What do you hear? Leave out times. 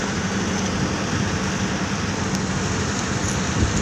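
Steady background noise of running machinery: a constant low hum under an even hiss.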